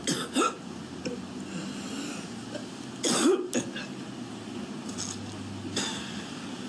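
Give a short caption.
A woman's harsh smoker's cough and throat clearing.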